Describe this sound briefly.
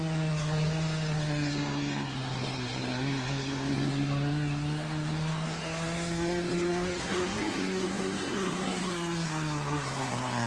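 Dodge Ram diesel pickup pulling a sled under heavy load, the engine held at high revs the whole way.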